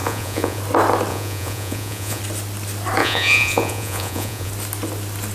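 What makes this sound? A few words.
kitten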